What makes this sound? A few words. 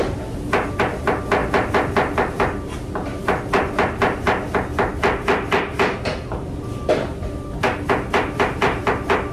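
knife chopping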